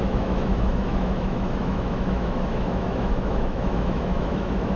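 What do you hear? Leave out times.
Bus engine and road noise heard inside the cabin while cruising on the highway: a steady drone with a low hum.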